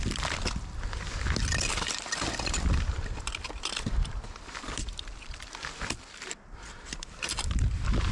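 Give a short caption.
Ice tools and crampons striking and biting into water ice during a lead climb: a string of short, sharp strikes with scraping and ice crackling, irregularly spaced.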